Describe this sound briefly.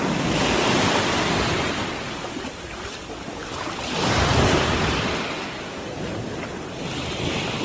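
Small sea waves washing in over a rocky shoreline.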